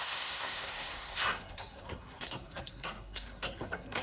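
Compressed air hissing steadily from the air brake hose between a diesel locomotive and its coach as they are uncoupled, cutting off suddenly about one and a half seconds in. Then comes a run of light metallic clicks and knocks from the coupling gear being worked by hand.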